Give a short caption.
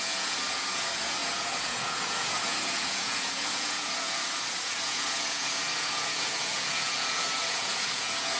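Lägler Hummel drum sander running steadily, its abrasive drum grinding across a rift red oak floor, with a steady whine over the noise.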